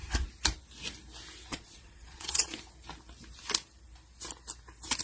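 Donruss Optic football trading cards being flipped through in gloved hands: faint, scattered clicks and snaps of stiff card stock, with a quick run of them near the end.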